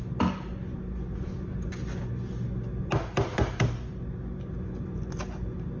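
An egg being knocked against a hard edge to crack it: a lighter knock near the start, then four quick, sharp knocks in under a second about two and a half seconds in.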